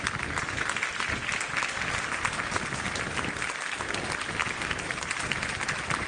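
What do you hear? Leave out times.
Stadium crowd applauding, many hands clapping steadily.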